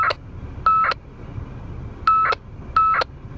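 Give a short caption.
Unidentified data bursts received on a 2 m FM radio at 146.000 MHz.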